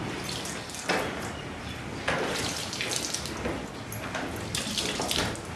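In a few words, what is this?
milking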